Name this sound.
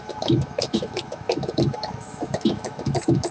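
gyro ball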